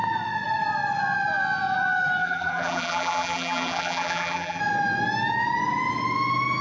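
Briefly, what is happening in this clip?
Fire truck siren wailing in slow falling and rising sweeps, with two air-horn blasts over it.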